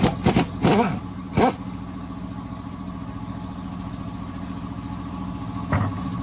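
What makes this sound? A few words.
gear puller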